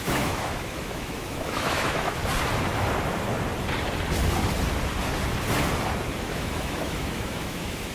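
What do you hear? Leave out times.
Heavy rain with thunder.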